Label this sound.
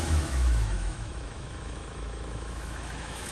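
van engine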